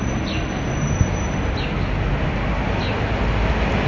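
A small bird calling with a short, high, falling chirp repeated about every second and a quarter, over a steady low outdoor rumble. A single soft thump stands out just over a second in.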